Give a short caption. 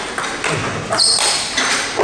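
Table tennis ball being struck by paddles and bouncing on the table: sharp, irregular clicks, each with a short echo off the hall.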